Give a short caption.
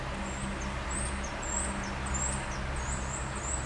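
A squirrel gnawing at walnut shells, over a low steady rumble.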